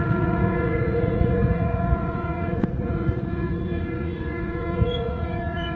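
Pakistan Railways GMCU-15 diesel locomotive horn sounding one long, steady multi-note chord. A low rumble starts to build near the end.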